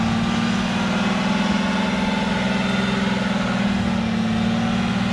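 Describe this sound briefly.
Off-road 4x4's engine running at steady revs.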